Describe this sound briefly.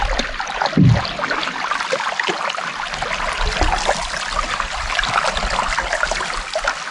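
Canoe paddling on calm water: paddle strokes splashing and dripping.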